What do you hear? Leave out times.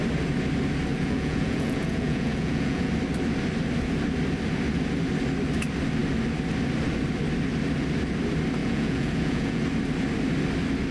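Steady cabin noise of a Boeing 787-8 taxiing after landing: the Rolls-Royce Trent 1000 engines at idle and the rumble of the airframe rolling on the taxiway, a constant low hum with a faint steady tone above it.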